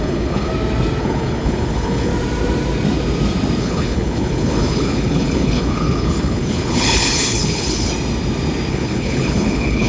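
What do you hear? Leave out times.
Electric train at a station.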